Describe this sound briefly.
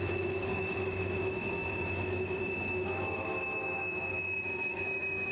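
Diesel freight locomotive horn sounding several blasts.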